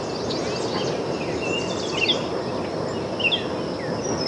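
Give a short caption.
Outdoor garden ambience fading in.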